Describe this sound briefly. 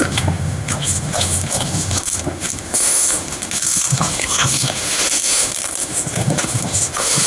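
A French Bulldog biting into and chewing crisp Chinese cabbage leaves, in irregular crunches.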